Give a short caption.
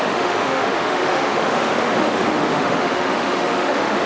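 Steady rush of churned sea water between the hulls of two ships steaming side by side.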